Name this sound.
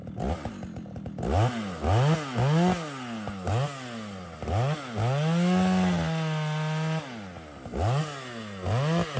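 chainsaw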